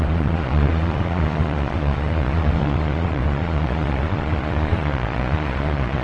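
Wind buffeting the microphone over a steady rumble of road traffic.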